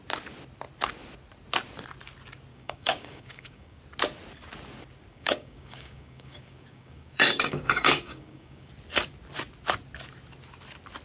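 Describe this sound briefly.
Glossy slime being pressed, pulled and folded by hand, popping and crackling as trapped air bursts.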